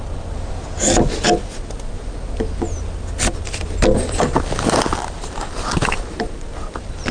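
Hand chisel paring wood from the joint of a timber beam: a series of irregular short cracking and scraping cuts as the blade is pushed through the grain.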